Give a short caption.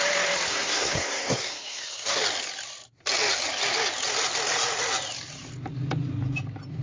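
Angle grinder grinding the steel of a cleaver blade clamped in a vise, its motor pitch wavering as it bears on the metal.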